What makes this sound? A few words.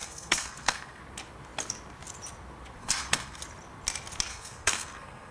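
drill rifle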